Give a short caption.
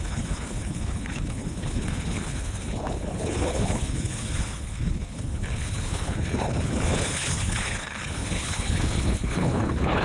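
Wind buffeting a helmet or chest camera's microphone as the wearer skis fast downhill, a loud steady rumble with the hiss and scrape of skis on snow.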